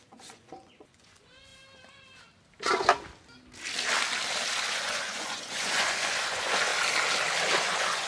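Water pours in a steady stream into a bowl of chopped Malabar spinach leaves, splashing loudly from about four seconds in. Before it there is a short animal call, a goat-like bleat, and then a single loud knock.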